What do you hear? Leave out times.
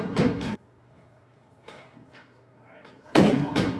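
Loaded barbell with rubber bumper plates dropped onto a wooden lifting platform, landing with a loud bang and bouncing a few times.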